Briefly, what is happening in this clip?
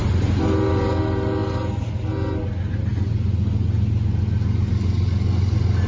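CSX freight trains passing close by at a grade crossing, a loud steady rumble of wheels and cars on the rails.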